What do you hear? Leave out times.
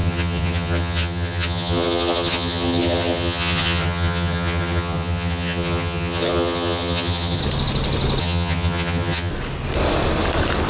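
Wood fire crackling and popping in a metal drum fire pit, with scattered sharp snaps.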